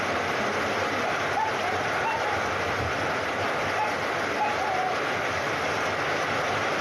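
Heavy downpour: a steady, dense hiss of rain falling on wet ground and a corrugated metal roof. A few short high-pitched cries rise above it now and then.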